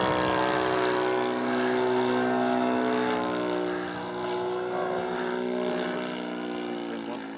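Model P-47 Thunderbolt's internal-combustion engine running in flight, a steady buzzing drone that dips slightly in pitch a second or two in and grows fainter in the second half as the plane draws away.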